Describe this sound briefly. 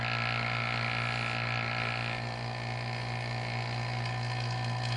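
Electric vacuum pump of a Sonnax vacuum test machine running with a steady hum, with air hissing through the test hose. The hiss changes several times as the hose tip is pressed and shifted on a bore-plug port of a 4L80E pump cover, trying to seal it for a vacuum reading that checks the bore for wear.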